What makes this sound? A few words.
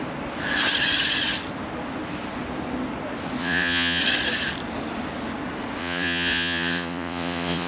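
fishing reel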